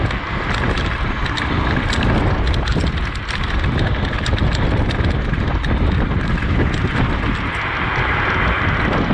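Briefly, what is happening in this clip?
Wind buffeting the microphone while riding a bicycle, a steady low rumble with many scattered clicks and rattles.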